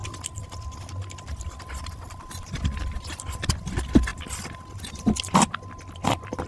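Close-up eating sounds of rice eaten by hand: irregular wet chewing clicks and lip smacks, with a faint steady tone underneath.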